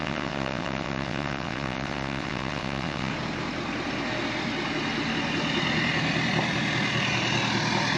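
Ford 6.7 Power Stroke V8 turbodiesel, freshly fitted with a new turbocharger, running steadily. About five and a half seconds in it gets louder, and a higher-pitched rushing sound comes up.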